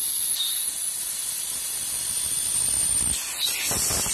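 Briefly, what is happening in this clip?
Compressed-air blow gun hissing as it blasts air through the oil galleys of a Willys L134 engine block to clear out dirt. The hiss rises and falls as the nozzle moves from hole to hole.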